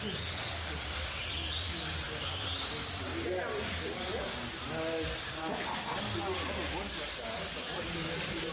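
Radio-controlled on-road cars' electric motors whining at high pitch, rising and falling as the cars speed up and slow around the track, with a sharp knock near the end.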